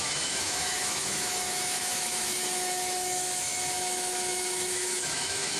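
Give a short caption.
Two-head CNC stone router engraving marble: the spindle motors whine steadily over the hiss and scraping of the bits cutting into the stone.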